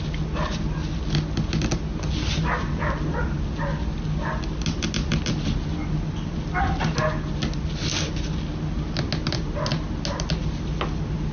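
Safety pin scratching into a banana peel: faint, irregular scratches and small clicks, over a steady low hum.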